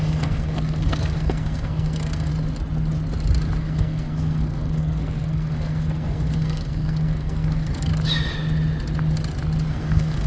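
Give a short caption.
Steady low hum and wind rumble from a bicycle being ridden along a paved path.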